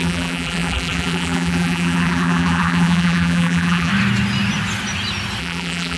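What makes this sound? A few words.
honeybees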